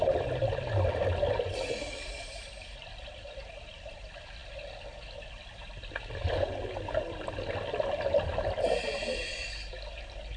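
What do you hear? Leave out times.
Scuba diver breathing underwater through a regulator.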